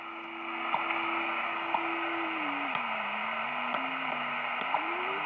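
Kenwood R-5000 shortwave receiver in USB mode tuned across the WWV time signal at 10 MHz: static hiss with faint ticks about once a second, and a beat whistle that holds steady, dips lower about two and a half seconds in, then rises sharply near the end as the tuning knob is turned. The tuning is being checked against the station to show that the frequency readout sits slightly off.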